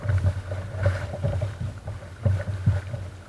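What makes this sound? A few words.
water lapping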